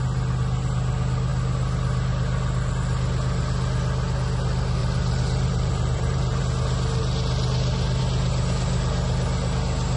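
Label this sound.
diesel locomotive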